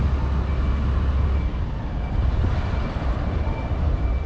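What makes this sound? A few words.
traffic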